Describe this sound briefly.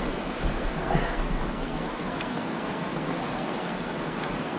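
Shallow rocky creek rushing steadily through riffles, with a few faint clicks from the fly gear.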